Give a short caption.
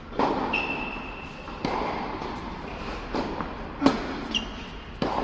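Tennis rally on an indoor court.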